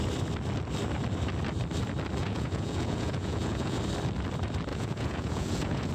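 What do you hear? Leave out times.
A tow boat's engine running at speed, pulling a water-skier, under heavy wind rushing over the microphone.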